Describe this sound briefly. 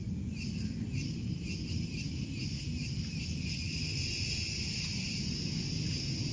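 Forest insects keep up a steady, high-pitched chorus over a constant low rumble.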